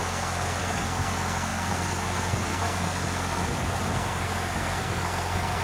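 A pontoon boat under way at steady speed: its motor gives a constant low hum under the rush of wake water and wind.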